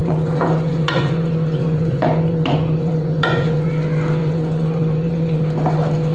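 A spatula stirring and scraping thick cauliflower curry around a non-stick kadai, with the mixture sizzling over a raised gas flame. Sharp scrapes come about once a second over a steady low hum.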